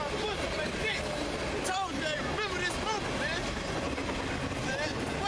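A man talking over a steady low background rumble.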